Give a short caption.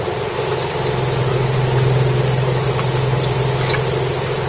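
Car engine idling, a low steady hum heard from inside the cabin, with a few faint clicks.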